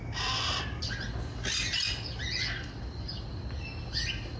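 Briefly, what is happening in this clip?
Birds calling: two short harsh calls.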